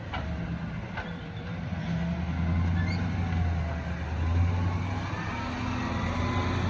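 Toyota LandCruiser 80 Series engine running at low revs as it crawls up a rutted sand track, getting louder in the middle as it passes close by.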